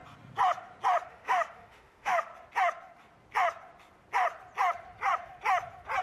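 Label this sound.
dog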